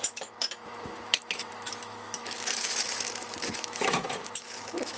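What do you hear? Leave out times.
Rustling of a plastic bag of shredded Colby and Monterey Jack cheese and scattered light clicks and clinks against a plate as the cheese is sprinkled by hand onto the food.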